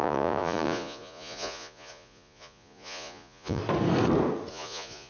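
A wooden mallet knocks once on an old chair's wooden seat. Wooden seat pieces then scrape and rub against each other and the workbench as they are worked apart along a failed glue joint. A sharp wooden knock comes near the end.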